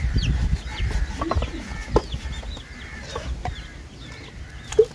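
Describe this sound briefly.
Chickens clucking, amid scattered knocks and a low rumble.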